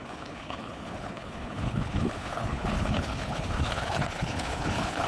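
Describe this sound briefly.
GMC pickup truck towing a boat trailer driving up on a gravel road.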